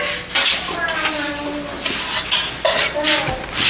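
Dishes and utensils being handled: a series of sharp clinks and scrapes, the loudest about half a second in and just before the end.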